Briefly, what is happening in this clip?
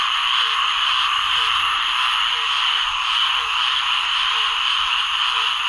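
Swamp frog chorus: a dense, steady trilling of many frogs.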